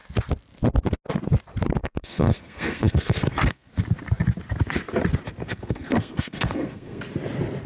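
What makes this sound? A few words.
handling noise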